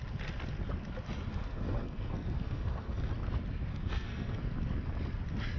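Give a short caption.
Wind buffeting the microphone of a GoPro on a moving bicycle, a steady low rumble, with the bike's tyres rolling on an asphalt path. Scattered small clicks and rattles come through.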